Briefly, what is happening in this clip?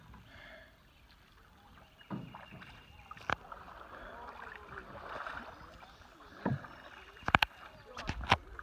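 Canoe paddling on a slow river: paddle strokes splashing and dripping in the water, with several sharp knocks of a paddle against the canoe's hull.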